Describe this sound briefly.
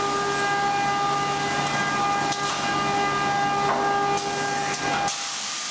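HOMAG CNC woodworking machining center running: a steady whine of several tones over a hiss, from its router spindle and cutting.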